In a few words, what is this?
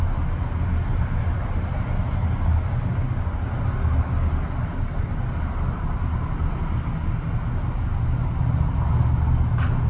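traffic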